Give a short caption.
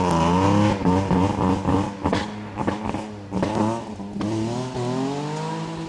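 Opel Vectra V6 exhaust idling.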